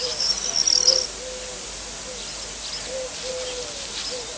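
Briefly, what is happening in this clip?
Wild birds calling.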